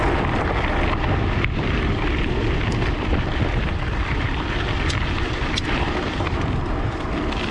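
Wind buffeting a bike-mounted GoPro's microphone at speed, with the bicycle's tyres rolling over a gravel forest road. Two sharp ticks a little past the middle.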